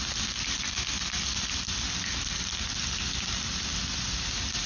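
Hot oil sizzling in a saucepan as freshly added julienned ginger fries with whole spices, with scattered sharp crackles and pops and one louder pop near the end.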